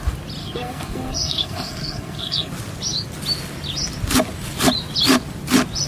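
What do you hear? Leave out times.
A knife chopping fresh herbs on a wooden board, giving sharp, irregular knocks in quick clusters. Birds chirp in the background through much of it.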